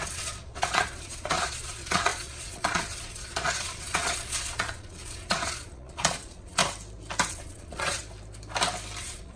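Pepper mill being twisted by hand to grind peppercorns: a dry, crunching rasp with each twist, about one or two a second.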